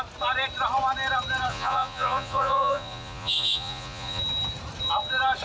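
A man speaking in Bengali through a handheld megaphone, his voice thin and tinny, with a faint steady high tone under it. He pauses about two and a half seconds in, when a short high-pitched sound is heard, and resumes near the end.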